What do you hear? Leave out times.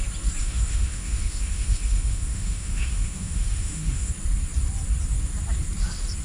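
Rural waterside ambience.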